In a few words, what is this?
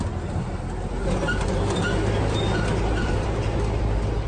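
tram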